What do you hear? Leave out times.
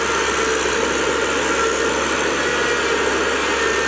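Engine of an amphibious mud tractor running steadily, its speed wavering slightly.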